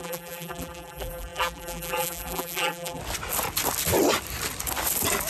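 A dog giving a series of short barks, faint at first and louder from about three and a half seconds in.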